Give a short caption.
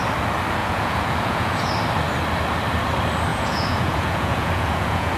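Diesel engine of a flotation spreader buggy running steadily under load while spreading.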